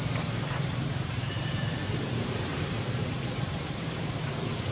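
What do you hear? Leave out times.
Steady low rumble of outdoor background noise.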